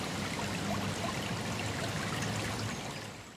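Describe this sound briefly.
Shallow stream running over stones, a steady rush of water.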